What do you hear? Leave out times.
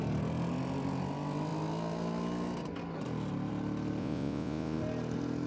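Pannonia sidecar motorcycle's single-cylinder two-stroke engine running under way.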